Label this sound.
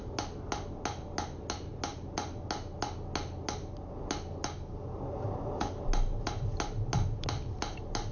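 clicking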